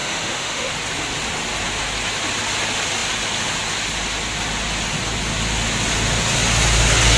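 Steady hiss of rain falling on leaves and the ground. From about five and a half seconds in, a vehicle coming along the wet road swells into a louder rumble and tyre rush, loudest near the end.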